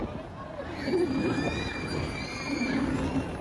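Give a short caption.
Riders on a spinning fairground ride screaming.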